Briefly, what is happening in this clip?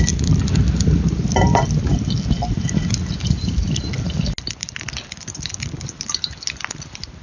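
A wood campfire crackling.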